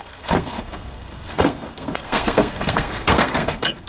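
Cardboard cases of chips being set down and pushed into a pickup truck bed: a string of irregular thumps, knocks and scrapes.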